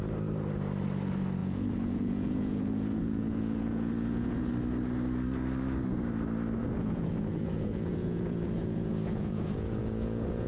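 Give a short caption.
Yamaha MT-15's single-cylinder engine through an Akrapovic full-system exhaust, heard on board under hard riding: the revs climb through the gears and drop sharply at each shift or roll-off for a corner, several times over, with wind rushing over the microphone.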